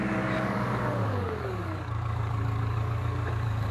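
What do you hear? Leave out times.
Case 580K backhoe's diesel engine running.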